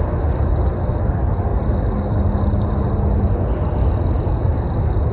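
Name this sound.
freight train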